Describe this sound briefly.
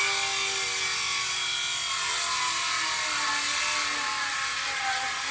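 Handheld circular saw spinning up with a rising whine.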